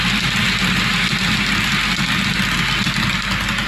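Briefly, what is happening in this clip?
OO gauge model train running.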